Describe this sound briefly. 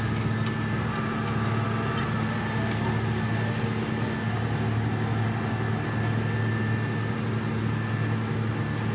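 Diesel engines of a road paver and the dump truck feeding it running steadily, a constant low hum with no change in speed.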